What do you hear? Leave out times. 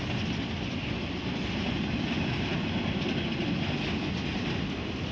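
Freight train boxcars rolling steadily past at close range, a continuous rumble of wheels on the rails with a clickety-clack of wheels over rail joints.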